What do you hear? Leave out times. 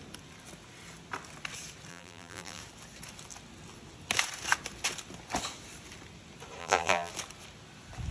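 Plastic foam wrapping and film packaging rustling and crinkling in irregular bursts as it is pulled off and handled.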